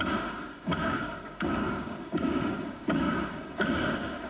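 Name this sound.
drum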